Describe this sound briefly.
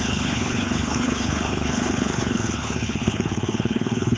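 Heavy diesel trucks driving past close by, their engines running with a pitch that rises and falls as they pull away and change gear.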